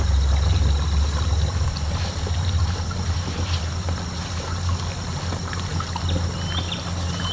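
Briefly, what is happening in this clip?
Ambience at a small grassy stream: faint trickling water over a low rumble, with a steady high-pitched hum.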